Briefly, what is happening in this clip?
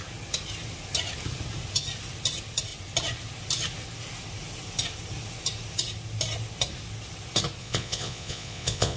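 Shrimp and ground beef sizzling in a stainless steel pan while a slotted metal spatula stirs them.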